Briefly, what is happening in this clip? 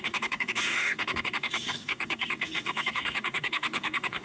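Barn owls in a nest box calling.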